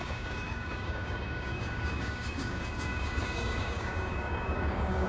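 Freight train passing close by: a steady low rumble of rolling railcars with a few thin, steady high-pitched ringing tones over it. The rumble grows louder toward the end as Union Pacific diesel locomotives approach on the next track.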